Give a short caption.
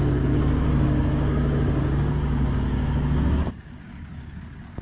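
Toyota LandCruiser 76 Series engine working hard as the four-wheel drive crawls up a rocky track, its note rising and falling with the throttle.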